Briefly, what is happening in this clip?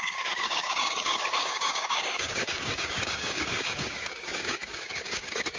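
Handheld electric ice shaver running, its blade shaving frozen canned pineapple into flakes with a loud rasping grind.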